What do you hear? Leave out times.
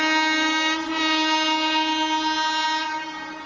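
Indian Railways WAP-4 electric locomotive horn sounding one long blast.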